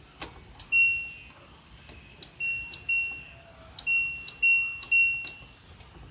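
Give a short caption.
LG front-loading washing machine's control panel beeping as its program dial is turned with the key sound on: seven short, high beeps, irregularly spaced, with faint clicks between them.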